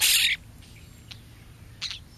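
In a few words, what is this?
birds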